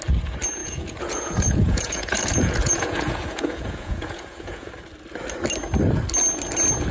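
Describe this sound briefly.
Mountain bike riding down a dry dirt trail: tyres rolling and crunching over dirt and gravel, the bike rattling and clicking over bumps, and wind buffeting the microphone.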